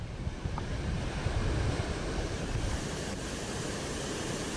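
Churning whitewater rushing below a river dam: a loud, steady rush of water. Wind buffets the microphone, heaviest in the first half.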